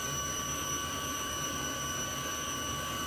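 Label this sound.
lathe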